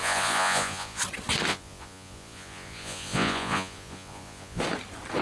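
Rustling and scraping of a foam sleeping mat and tarp groundsheet being unrolled and smoothed out by hand. It comes as a dense run of rustles for about two seconds, then after a pause a few short separate scuffs.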